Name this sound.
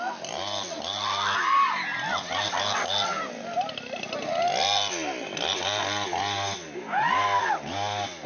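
chainsaw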